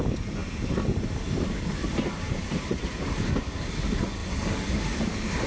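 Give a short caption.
Railway carriage rumbling and clicking over the rails behind steam locomotives.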